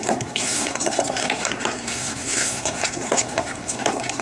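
A spoon beating thick chocolate-and-egg brownie batter by hand in a stainless steel bowl: irregular clicks and scrapes of the spoon against the metal, several a second.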